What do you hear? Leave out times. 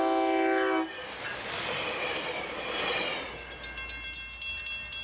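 Passenger train passing close by, sounding its multi-tone air horn in the long, long, short, long grade-crossing pattern. The wheels click steadily over the rail joints throughout.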